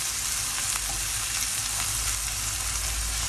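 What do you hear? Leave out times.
Diced onion and green sweet pepper sizzling in hot oil and butter in a frying pan as a silicone spatula stirs them, the onion softening without browning. A steady frying hiss.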